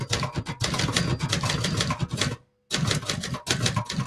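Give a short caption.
Brother Charger 11 manual portable typewriter being typed on: fast runs of keystrokes with typebars striking the platen, broken by short pauses.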